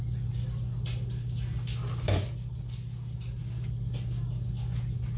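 A single sharp household knock about two seconds in, a cupboard-door or dish clunk, over a steady low hum.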